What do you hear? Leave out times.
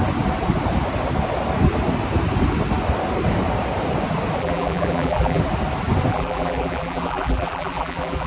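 Steady rushing airflow from a large floor fan buffeting the microphone, with a faint steady hum underneath.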